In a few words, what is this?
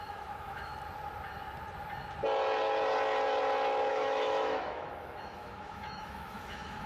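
train horn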